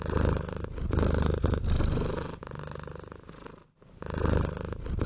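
A cat purring: a low, finely pulsing rumble that swells and fades in long phrases, breaks off briefly about four seconds in, and then starts again.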